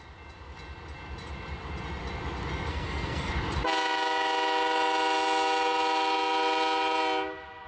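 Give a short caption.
BNSF diesel freight locomotives passing close with a heavy low rumble.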